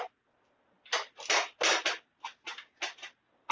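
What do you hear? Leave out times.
Hand tools and metal parts being worked at the tractor's frame: a run of short, irregular clicking and rattling bursts.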